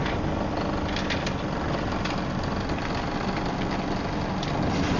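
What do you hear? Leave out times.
Scania L94UB city bus with a ZF automatic gearbox heard from inside.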